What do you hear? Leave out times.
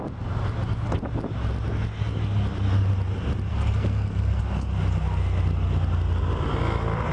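A moving open-top tour bus: its engine rumbles low beneath wind buffeting the microphone on the open upper deck.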